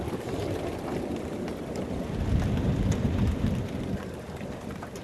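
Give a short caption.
Steady rain falling, with close drips ticking now and then and two low rumbles of thunder.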